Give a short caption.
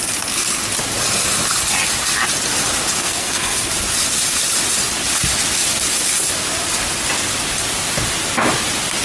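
Baby black howler monkeys play-fighting, scuffling and tumbling against a rubber floor mat and rustling the leaves under them.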